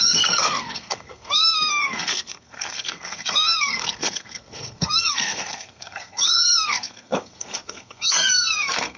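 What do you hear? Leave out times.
A young kitten mewing over and over as it tries to climb out of a cardboard box.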